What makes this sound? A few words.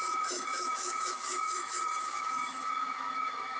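wood lathe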